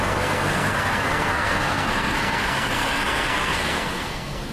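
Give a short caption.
A car passing close by.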